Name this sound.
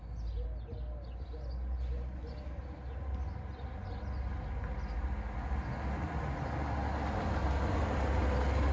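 vehicle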